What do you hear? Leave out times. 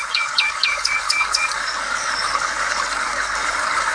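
Songbirds chirping and trilling, with short calls and quick rattling trills scattered throughout, over a steady even hiss.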